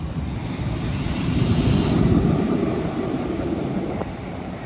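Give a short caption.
Steel roller coaster train running along its track on a test run, a deep rumble that swells and fades as the train passes through the layout.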